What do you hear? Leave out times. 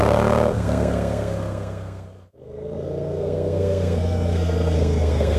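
Yamaha MT-07 parallel-twin motorcycle engine running steadily under way.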